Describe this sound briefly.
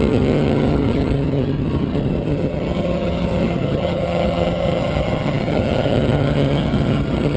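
2009 Yamaha R1's crossplane inline-four engine heard from on board under heavy wind noise, its pitch climbing and dropping back several times as the bike accelerates, shifts and brakes around the track.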